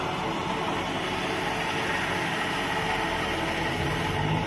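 Safari jeep engine running steadily.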